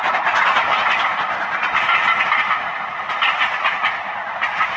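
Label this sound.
steam locomotive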